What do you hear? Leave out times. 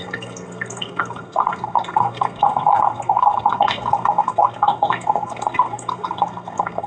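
Keurig single-serve coffee maker pumping hot water into a mug.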